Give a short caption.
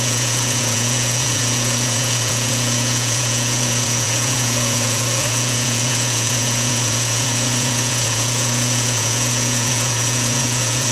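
Small metal lathe, an Atlas 618, running steadily while a fine drill about 1 mm across is fed into a spinning brass oil cup.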